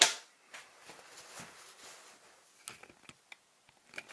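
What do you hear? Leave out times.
Nylon hammock fabric being handled and pulled at a sewing machine: rustling and scattered small clicks.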